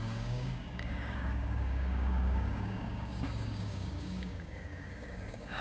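Low engine rumble of roadworks machinery digging in the road outside, swelling a little about two seconds in and easing off again.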